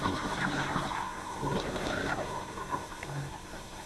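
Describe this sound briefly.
Scuba diver's exhaled breath bubbling out through the regulator underwater.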